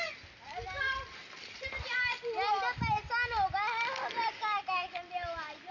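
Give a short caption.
Children's high-pitched voices calling out and chattering almost without pause, with no clear words.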